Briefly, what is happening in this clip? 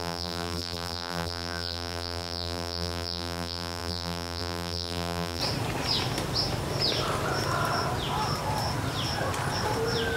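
Forest wildlife ambience.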